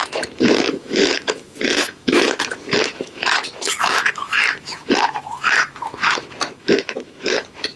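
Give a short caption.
Biting and chewing dry chunks of edible clay: a dense run of crisp crunches.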